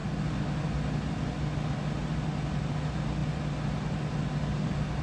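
Room tone: a steady low hum under an even hiss, unchanging throughout, with no other events.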